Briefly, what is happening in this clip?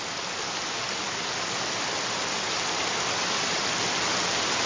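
A steady, even rushing noise like running water.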